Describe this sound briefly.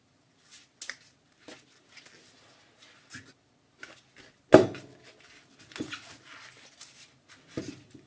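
A homemade knife blade of hardened underwear fabric is rubbed rapidly back and forth on fine #2000 wet sandpaper held flat in a sharpening holder, in two runs of fast, even strokes.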